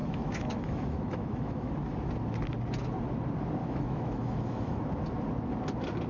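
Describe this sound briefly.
Steady road and engine noise heard inside a police car's rear cabin as it drives, with scattered light clicks and rattles.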